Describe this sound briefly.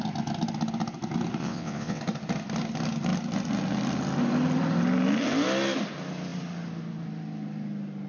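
Asphalt modified race car's engine running as it is driven around.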